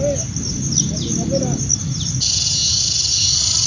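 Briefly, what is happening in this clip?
A faint, steady, high-pitched chorus of insects chirring.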